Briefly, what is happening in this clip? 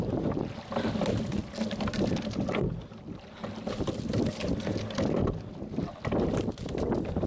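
Single racing scull being rowed steadily.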